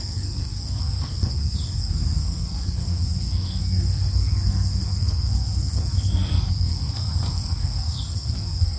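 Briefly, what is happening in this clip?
Steady high-pitched chorus of insects, with a low rumble beneath.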